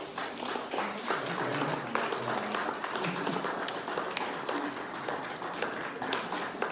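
Audience applauding: a crowd of hands clapping steadily and densely.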